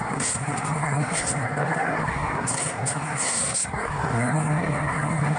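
Steady low hum of a refrigerator compressor running on a fresh R134a charge, with several brief scraping noises, the longest about three and a half seconds in.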